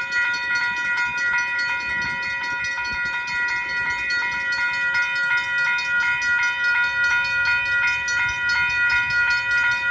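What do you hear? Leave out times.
Railroad grade-crossing warning bell ringing steadily in fast, even strokes.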